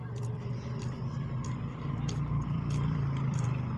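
A motor vehicle's engine running steadily as a low drone, shifting slightly higher in pitch about three seconds in, with scattered light clicks over it.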